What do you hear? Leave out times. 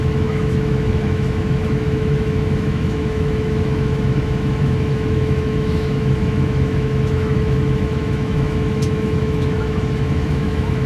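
Steady cabin noise of a jet airliner taxiing: a constant low rumble with a steady droning tone from the idling engines and cabin air system.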